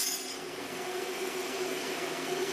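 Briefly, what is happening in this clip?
Ship engine-room machinery running: a loud, steady mechanical drone with one constant hum-like tone and a lower throb that swells and fades.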